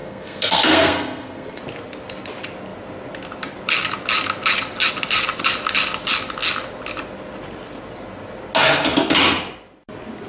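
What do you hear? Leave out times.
Fluid draining from a pulled-off engine hose into a plastic drain bucket, splashing and trickling, with a few loud splashes or clatters.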